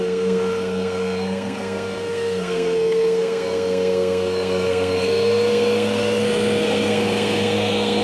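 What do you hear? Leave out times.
Bissell Helix upright vacuum cleaner running on carpet.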